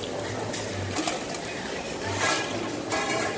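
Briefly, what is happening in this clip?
Busy food-stall bustle: clinks and clatter of metal utensils and dishes over a steady hiss.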